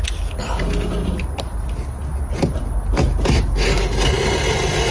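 A blade cutting and scraping through a large cardboard box, with scattered small clicks and rustles. Two sharper knocks come a little past halfway.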